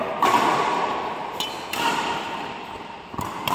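Badminton rackets striking a shuttlecock during a rally: a few sharp hits, spaced a second or more apart.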